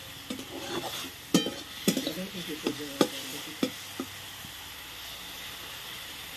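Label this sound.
frying food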